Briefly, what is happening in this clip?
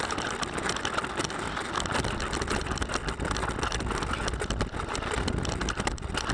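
Bike rolling fast over a rough trail while pulled by dogs: continuous tyre and wind noise with rattling clicks and knocks from the bike.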